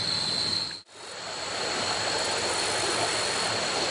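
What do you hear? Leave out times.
Late-summer insect chorus in streamside meadow grass: a steady high trill with a very high, pulsing buzz above it, over a faint trickle of creek water.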